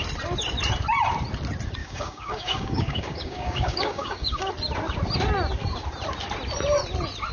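A litter of young puppies squeaking and whining while they suckle, many short high-pitched squeaks overlapping, with one louder squeal about half a second in.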